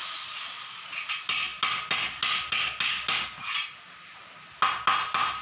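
Hammer blows tapping a bent aluminium plate to knock it flat, about three sharp metallic knocks a second. The knocks stop for about a second near the middle, then resume louder.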